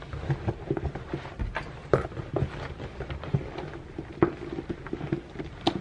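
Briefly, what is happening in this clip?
Clothing rustling as a cotton shirt is pulled on, mixed with irregular light clicks and knocks from handling a shoulder bag and its strap.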